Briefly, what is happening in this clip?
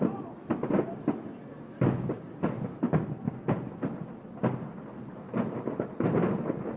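Fireworks display: aerial shells bursting in quick clusters of sharp bangs, with short lulls between the clusters.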